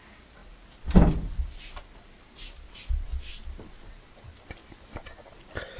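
A heavy thump about half a second in, then scattered knocks and sharper clinks of a metal rice bowl and spoon as a person settles back at the table and scoops rice.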